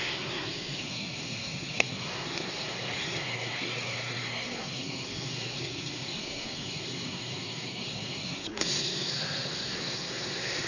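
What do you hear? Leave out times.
TIG welding arc on steel, hissing steadily over a low machine hum, as segmented press brake die fingers are welded together.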